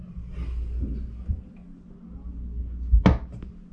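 Plastic toilet lid being lifted, with soft handling rustle and one sharp knock about three seconds in.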